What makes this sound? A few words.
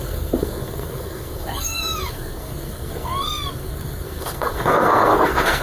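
kitten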